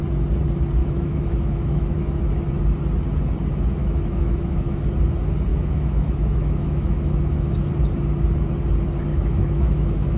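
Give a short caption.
Inside the cabin of a taxiing Airbus A319: the jet engines running at low power and the wheels rumbling on the taxiway, a steady deep rumble with a constant hum.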